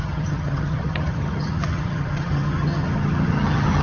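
Kawasaki Z800 motorcycle's inline-four engine turning at low revs as the bike rolls in gear during a bump start on a weak battery. It holds a steady low note that rises slightly in pitch and gets louder near the end.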